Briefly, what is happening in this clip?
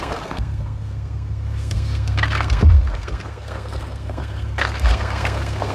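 Wooden canoe paddle strokes in lily-pad-covered water.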